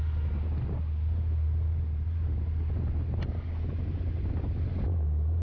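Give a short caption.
Dune buggy engine running steadily under way, a constant low drone.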